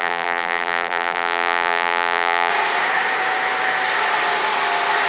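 Yale forklift running while its hydraulic rotator attachment turns the clamp forks: a steady machine hum and hiss with a high, steady whine whose pitch dips slightly a couple of times.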